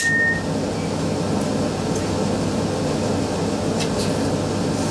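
Steady hum inside a Stockholm Metro C20 carriage standing at a platform: the onboard equipment drones at a constant pitch. A steady high tone cuts off shortly after the start, and there is a faint click about four seconds in.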